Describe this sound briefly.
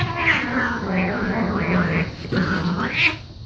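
Two cats fighting.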